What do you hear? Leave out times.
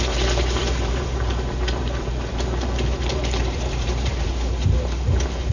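Roux, thinned with a little oil and broth, sizzling steadily in the pan as it is stirred, with a few sharp knocks of the utensil against the pan.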